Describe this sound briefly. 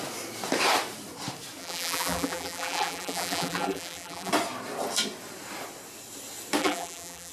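Round wooden dog puzzle toy being worked by a dog's nose: wooden pieces sliding and knocking in irregular scrapes and clacks.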